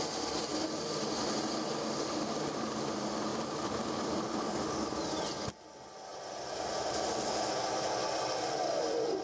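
Mini lathe running fast in reverse while an upside-down carbide parting insert cuts off an aluminium bar: steady cutting and motor noise with a high whine. About five and a half seconds in there is a sharp click and the sound drops away, then builds back up. Near the end the pitch falls as the lathe slows down.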